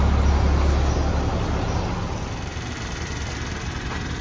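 Low vehicle engine rumble with street noise, fading away over the first two or three seconds.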